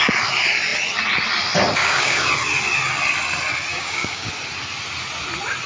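Toy quadcopter's small electric motors and propellers whining, the pitch sweeping up and down as the throttle changes, fading over the last couple of seconds. A sharp knock about one and a half seconds in.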